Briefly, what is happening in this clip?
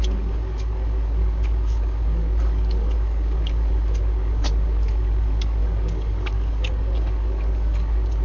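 Eating by hand from a steel plate: irregular small wet clicks and smacks of chewing and of fingers mixing rice and curry, over a steady low hum.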